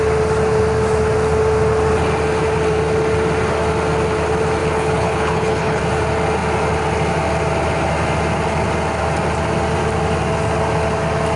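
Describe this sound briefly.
CH250S rice combine harvester running steadily while harvesting, its engine and threshing machinery carrying a steady whine.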